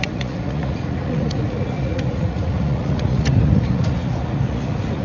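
Open-air ambience: a steady low rumble with faint distant voices and a few short sharp clicks.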